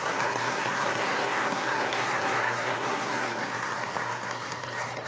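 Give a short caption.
A crowd applauding.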